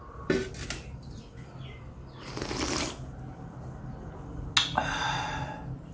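A man slurping instant noodles off a metal plate, in three short noisy bursts a second or two apart. The first burst opens with a sharp click.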